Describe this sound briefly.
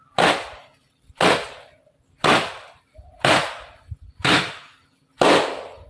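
Wet cloth being beaten by hand against a stone washing slab.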